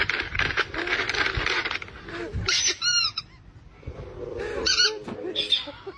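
A plastic snack bag crinkling for about two seconds, then a rubber penguin squeaky toy squeaked in several short, high squeals. In between, the Chihuahua gives a low growl with its teeth bared.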